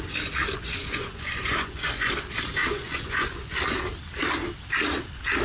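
Milk squirting into a plastic bucket as a cow is milked by hand: a faint, steady rhythm of short spurts, about two to three a second, one for each squeeze of a teat.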